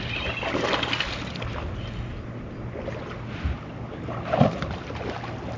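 Steady low hum with wind and water noise on a small fishing boat, broken by a brief louder sound about half a second in and a sharper one near four and a half seconds in.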